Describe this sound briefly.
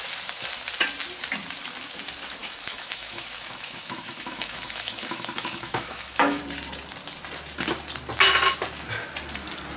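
Scrambled egg sizzling on a hot steel fire plate.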